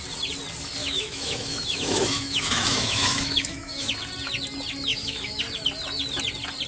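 Chicks peeping over and over: short high falling notes, several a second. A short burst of noise about one and a half seconds in.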